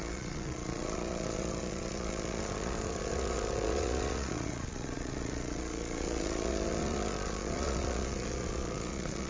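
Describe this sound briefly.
Trials motorcycle engines running as they ride a rough trail, the pitch rising and falling over and over with the throttle.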